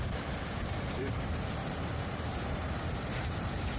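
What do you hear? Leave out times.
Steady low rushing of wind on the microphone.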